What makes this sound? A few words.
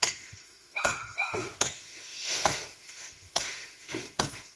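chopping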